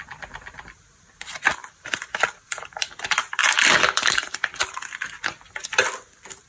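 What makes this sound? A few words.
plastic wrapper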